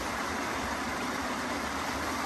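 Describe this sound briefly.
Small mountain creek running over rocks.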